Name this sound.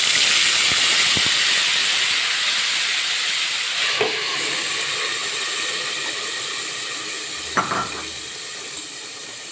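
frying food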